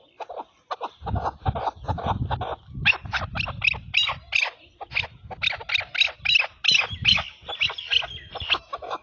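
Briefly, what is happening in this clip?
Chukar partridge calling.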